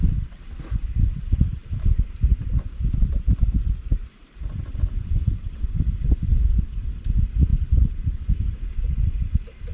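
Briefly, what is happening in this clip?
Wind buffeting the camera microphone on a moving boat.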